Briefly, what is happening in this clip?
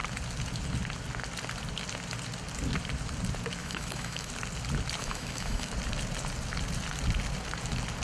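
Irregular light pattering and ticking of drops and bits of ice falling from ice-glazed trees onto branches and leaf litter, over a low steady rumble.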